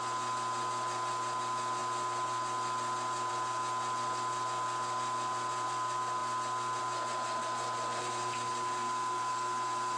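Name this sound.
drill press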